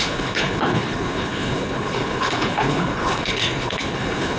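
Scattered light clicks and taps of a USB cable plug being handled and pushed into a laptop's side port, with two sharper clicks close together near the end.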